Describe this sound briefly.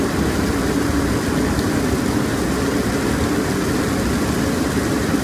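Steady cockpit noise of a Beechjet 400XP twin-turbofan business jet on approach in heavy rain: airflow and engine noise with rain on the windshield, even and unbroken.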